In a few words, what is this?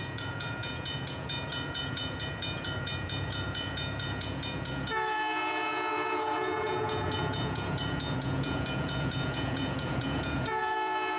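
train horn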